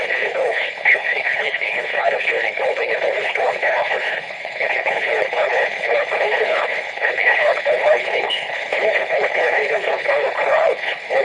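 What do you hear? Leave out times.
A weather radio's small speaker playing a voice that reads out a severe thunderstorm warning without pause, with a thin sound that has no bass.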